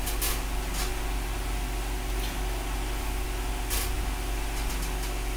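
Steady low hum with several short, sharp clicks scattered through it.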